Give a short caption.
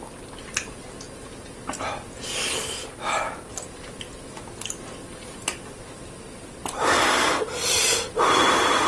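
A person eating instant ramen: noisy slurps of noodles and broth, with chewing between them, and short sharp clicks of metal chopsticks and spoon against a steel pot.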